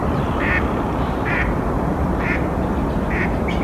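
A bird gives five short calls, about one a second, over a steady rushing noise from the waterfall.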